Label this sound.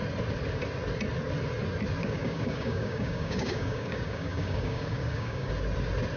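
frying pan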